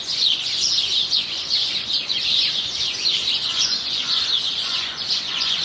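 Small songbirds chirping, a dense unbroken run of quick, high, down-slurred notes.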